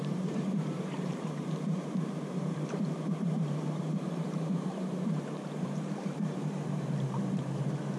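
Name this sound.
outboard motor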